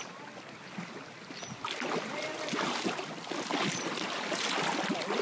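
Water splashing and sloshing in irregular bursts close to the microphone, starting about one and a half seconds in, as someone wades or moves through shallow sea water.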